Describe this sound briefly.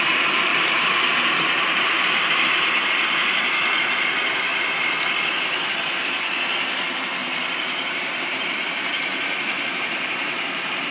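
HO-scale model freight train running past behind two Walthers Proto GP9 locomotives: the steady whir and rattle of the motors and of the tank cars' wheels on the track.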